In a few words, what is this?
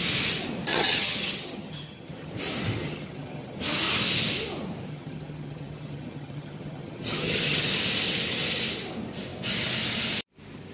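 compressed air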